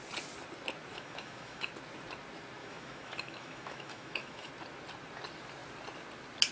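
A person chewing food with the mouth closed, close to the microphone: faint wet mouth clicks every so often, with one sharper click near the end.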